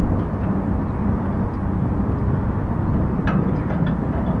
Burg Neuleinigen, Neuleiningen, Deutschland - Flagpole on the Castle-tower
Sound of the moving of the flag on the pole recorded at the bottom of the pole.
13 September 2021, 12:00